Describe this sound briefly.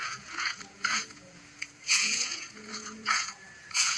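Fingers pressing and squishing bubbly, air-filled slime: a dense run of small crackling pops and clicks as the bubbles burst.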